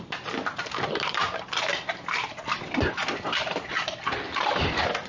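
A dog chewing a treat, with irregular crunching clicks.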